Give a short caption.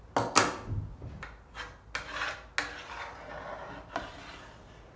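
Marking-out tools, a metal square and a spirit level, knocked down and slid on a hardwood slab, with scratchy rubbing between.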